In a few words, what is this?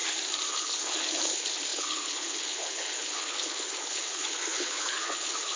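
water spray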